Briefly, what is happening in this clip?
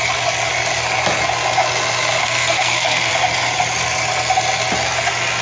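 The small motor and gears of a 1968 Ideal Motorific Boaterific toy outboard, driving an Avenger toy boat, running steadily with a mechanical whir.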